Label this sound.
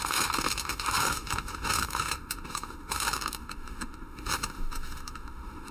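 card pack wrapper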